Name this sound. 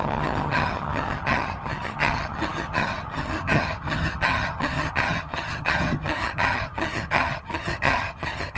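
running footsteps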